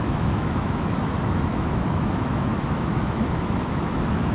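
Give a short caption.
Steady rush of a fast-flowing river with rapids.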